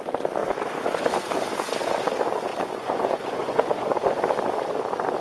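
Skis sliding and scraping over groomed, packed snow on a downhill run: a continuous rough, scratchy hiss that rises and falls in loudness.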